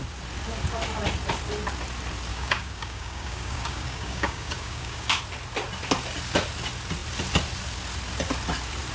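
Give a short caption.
Tomato, onion and garlic sizzling in hot oil in a nonstick frying pan. A cooking utensil stirs and scrapes against the pan in irregular clicks and taps.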